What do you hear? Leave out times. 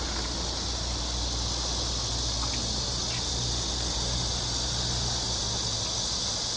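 Cicadas droning in a steady, unbroken high chorus, with a low rumble underneath.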